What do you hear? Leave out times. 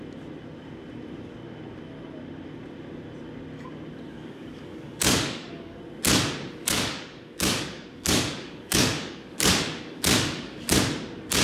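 Artificial lightning from a giant Van de Graaff generator arcing onto a metal Faraday cage: a steady low hum.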